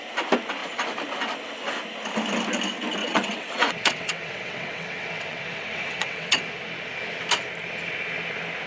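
Scattered sharp metallic clicks and knocks from hands working on a helicopter's seven-tube rocket launcher pod, over a steady background hum.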